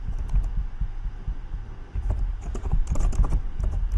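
Computer keyboard typing in short runs of keystrokes. A few clicks come near the start, then a short lull, then a quicker run of keystrokes from about two seconds in.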